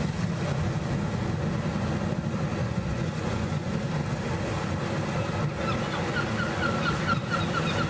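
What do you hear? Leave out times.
Sea washing over and around rocks on a rocky shore, with a steady low engine drone underneath.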